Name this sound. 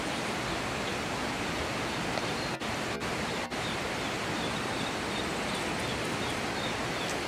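ambient noise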